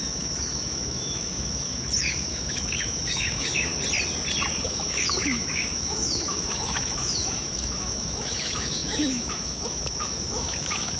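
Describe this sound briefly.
Birds chirping in short, scattered calls over a steady high-pitched whine and a faint low hum.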